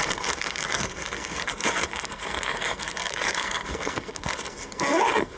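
Nylon camera backpack being handled: fabric rustling and crinkling with light knocks as items are pushed into a pocket, and a brief louder rasp about five seconds in.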